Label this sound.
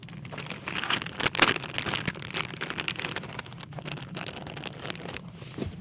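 water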